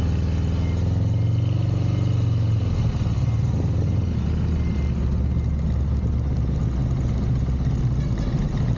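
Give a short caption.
A car being driven.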